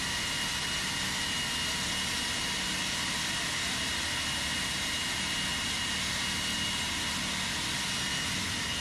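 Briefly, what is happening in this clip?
A steady mechanical drone with a constant high whine over a low hum, holding at one level without revving or pausing.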